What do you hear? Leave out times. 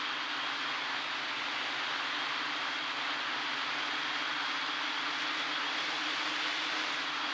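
Hexacopter's brushless motors and propellers running steadily in flight, heard from a camera mounted on the airframe: an even rushing hiss with a steady high whine held throughout.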